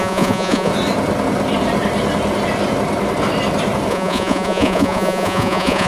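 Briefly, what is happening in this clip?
Steady hum with a few constant tones from a small iron-core step-up transformer driven by a 12 V to 220 V inverter board that is lighting an LED bulb.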